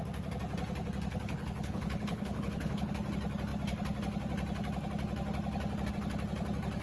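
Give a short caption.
Small screw-type mustard oil expeller running steadily, a constant machine hum as it presses mustard seed and pushes out oil cake.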